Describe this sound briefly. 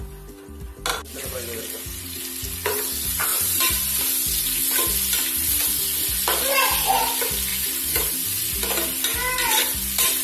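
Sliced onions frying in hot coconut oil in a non-stick pot.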